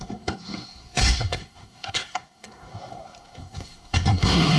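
Plastic clicks and knocks as a small tool pries at the locking tabs of a TIPM fuse-box housing, the sharpest click about a second in. Near the end the plastic case scrapes and rustles as it is worked apart.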